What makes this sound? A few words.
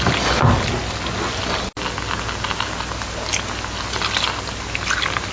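pouring water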